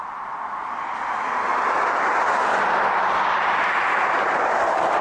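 A passing vehicle: a steady rushing noise that swells over the first two seconds or so and then holds, with a faint low engine hum underneath.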